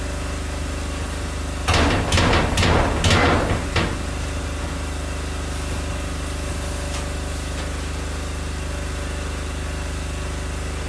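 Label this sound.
angle grinder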